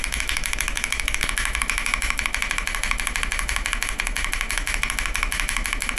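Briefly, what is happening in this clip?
Continuous fast typing on a custom mechanical keyboard with a polycarbonate plate and GMK keycaps: a dense, steady stream of keystroke clacks.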